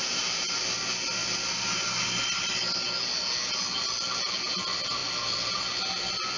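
Low-air-pressure warning buzzer of a truck air brake system sounding steadily, over a steady hiss of shop air charging the reservoirs. The buzzer means the system's air pressure is still below the warning level.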